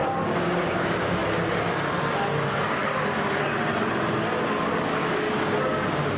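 Engines of a pack of oval-track race trucks running at racing speed as they pass close by, several engines sounding at once, steady and loud.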